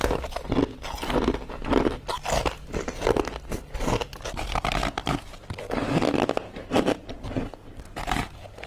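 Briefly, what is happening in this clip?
A person biting into and chewing ice close to a lapel microphone: a dense run of dry, squeaky crunches, one bite after another.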